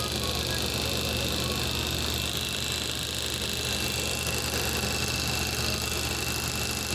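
Electric pet clippers running with a steady buzz as they shave a cat's fur.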